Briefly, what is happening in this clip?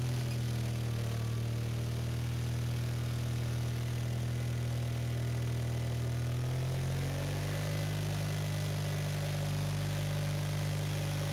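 The 520-SC Snow Chucker's engine running under way, heard close to its upright exhaust stack.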